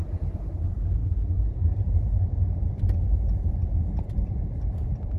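Dodge car driving on a snow-covered road, heard from inside the cabin: a steady low rumble of engine and tyres, with a few faint ticks in the second half.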